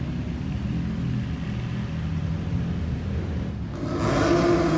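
Car engine running with a low, steady rumble; about four seconds in, a louder rush of engine and exhaust noise as a car accelerates.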